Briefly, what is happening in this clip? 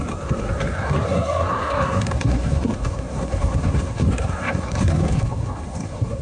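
A flock of laying hens calling and clucking as they come out of their mobile coop onto pasture.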